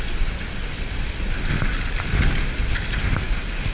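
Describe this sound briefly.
Dog sled running over packed snow: a steady rush and rumble from the runners, with the patter of the sled dogs' paws.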